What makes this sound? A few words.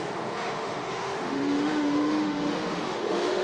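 race car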